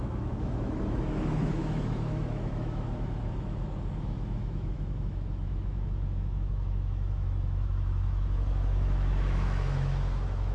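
Vintage tractor engines running as tractors drive past one after another. One passes close about one and a half seconds in and a blue Ford tractor passes close around nine and a half seconds in, each bringing a swell of engine and tyre noise over a steady low engine drone.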